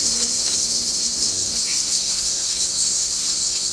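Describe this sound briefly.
Steady, high-pitched insect chorus, cicada- or cricket-like.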